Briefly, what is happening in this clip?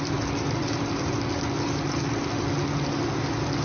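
Sliced onion, capsicum, carrot and cabbage sizzling in hot oil in a nonstick kadhai as they are stirred with a spatula: a steady hiss, with a steady low hum underneath.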